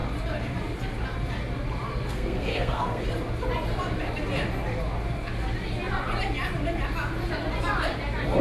Yangpu District - In the fast-food restaurant
In the fast-food restaurant（KFC）, Binaural recording, Zoom H6+ Soundman OKM II